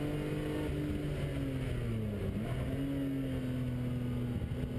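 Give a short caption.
A BMW's engine heard from inside the cabin while lapping a race track under load.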